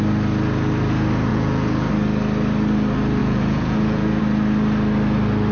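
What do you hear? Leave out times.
Craftsman riding mower's newly swapped-in engine running steadily at a constant speed while the mower mows.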